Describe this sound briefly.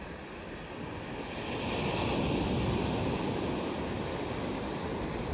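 Ocean surf washing onto a sandy beach.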